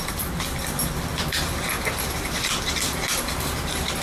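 A few scattered sharp little clicks and taps of a plastic e.l.f. blush compact and its packaging being handled while she works at opening it, over a faint low hum.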